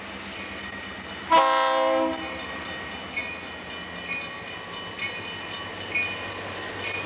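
Diesel freight locomotive's air horn sounding one short chord blast about one and a half seconds in, then a bell ringing about once a second, over the steady rumble of the approaching train.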